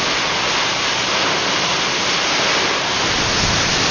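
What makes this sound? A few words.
wind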